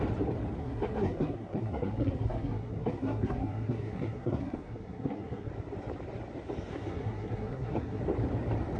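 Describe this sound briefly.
Indian Railways passenger coach running into a station, heard from aboard: a steady rumble with irregular clacks of the wheels over rail joints.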